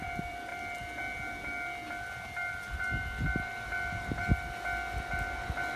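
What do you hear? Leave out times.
Kishu Railway diesel railcar approaching.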